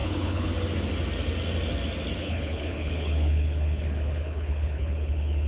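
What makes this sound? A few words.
truck engine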